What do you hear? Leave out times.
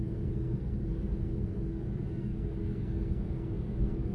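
Cabin sound of an Airbus A319-132 taxiing, heard from a seat over the wing: a steady low rumble from its IAE V2500 engines at taxi power, with a steady hum and no change in level.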